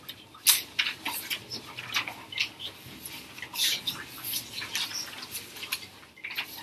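Scattered soft rustles and light clicks, like papers being handled and people shifting about, with one sharper click less than a second in.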